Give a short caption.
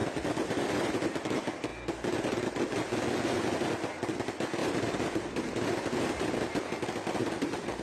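A loud, continuous barrage of fireworks and firecrackers: rapid popping and crackling with no let-up.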